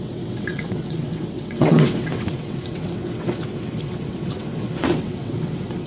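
Thin stream of water trickling from a bathroom tap into a washbasin, with scattered small clicks. A sharp knock sounds about one and a half seconds in and a softer one about four and a half seconds in.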